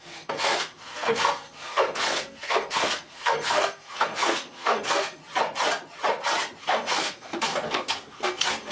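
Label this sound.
hand saw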